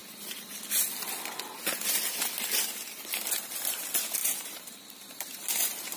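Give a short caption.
Rustling and crackling of leaves and thin stems being grabbed and pushed aside by hand, broken by irregular sharp clicks and snaps.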